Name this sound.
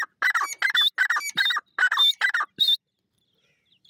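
francolin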